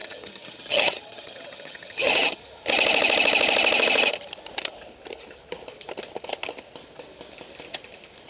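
Airsoft electric rifle firing on full auto: two short bursts, then a longer burst of about a second and a half, followed by scattered lighter clicks and a sharp crack near the end.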